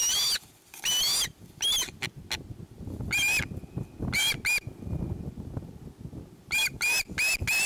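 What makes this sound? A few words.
osprey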